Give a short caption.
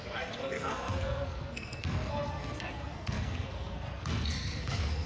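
Basketball being dribbled and bounced on a wooden gym floor during live play, heard as repeated low thuds, with players' voices calling out across the hall.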